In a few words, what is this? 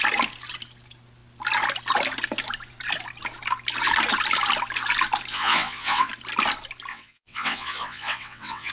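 water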